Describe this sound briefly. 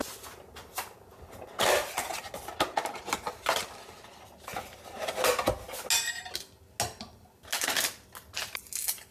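Ceramic plate, glass mug, stainless steel lid and fork clinking and knocking as they are handled and set down, in many separate strokes.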